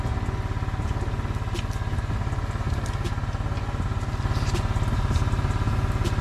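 A small engine running steadily at idle, a fast even pulsing drone that grows a little louder about halfway through. Scattered light clicks of crab shells being cracked and picked apart by hand sound over it.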